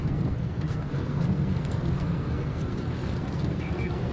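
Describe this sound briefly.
City street ambience.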